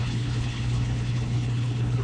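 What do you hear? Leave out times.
Water running steadily from a kitchen tap, turned on abruptly, over a steady low appliance hum.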